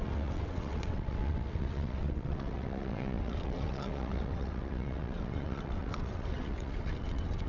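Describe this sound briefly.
A knife scraping and cutting a small mullet as it is scaled and cleaned, heard as scattered short clicks and scrapes. A loud, steady low rumble runs underneath throughout.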